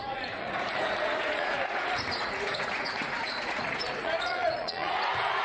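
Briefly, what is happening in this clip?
Live game sound of a basketball game in a gymnasium: a basketball bouncing on the hardwood court in short knocks over a steady din of crowd voices and shouts.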